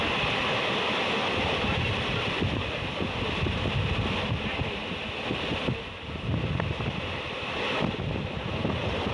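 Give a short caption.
Wind buffeting the microphone on a moving train, over the continuous low rumble of the train running.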